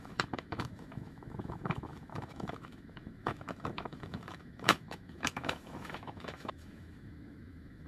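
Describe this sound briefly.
Paper bag of flour crinkling and rustling as it is tipped and shaken over a bowl of sweet corn kernels, with scattered sharp clicks and taps.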